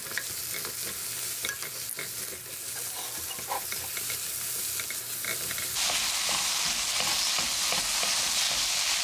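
Sliced Korean zucchini with onion and chili sizzling in oil as it is stir-fried over high heat in a nonstick wok, with a spatula scraping and clicking against the pan. The sizzle turns suddenly louder about five and a half seconds in.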